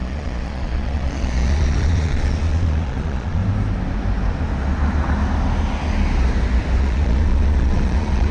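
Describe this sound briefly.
City road traffic.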